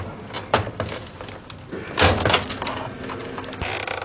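Plastic wire-harness connectors being released and pulled off a Fisher & Paykel washer's motor control module circuit board: a handful of small clicks and snaps, the sharpest about two seconds in.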